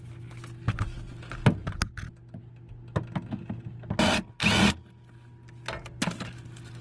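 Cordless drill/driver with a socket on an extension spinning a bolt in two short bursts about halfway through, with scattered metallic clinks of tools and hardware around them.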